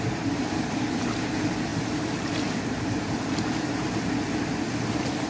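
Steady rush of running water, even in level throughout, with a few faint clicks.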